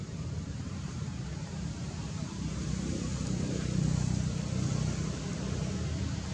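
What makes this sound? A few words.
background noise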